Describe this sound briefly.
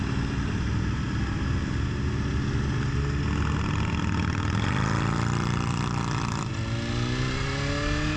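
Motorcycle engines running on the move, a steady low drone.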